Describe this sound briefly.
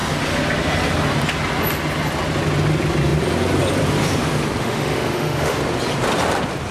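Street traffic noise: a steady engine hum and road noise with voices mixed in.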